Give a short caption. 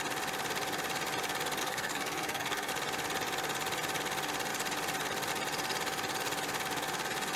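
A steady mechanical hum with a constant tone in it, unchanging in level.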